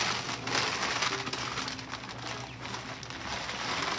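Plastic feed bag of black oil sunflower seed crinkling and rustling as it is grabbed, lifted and handled, with the seed shifting inside.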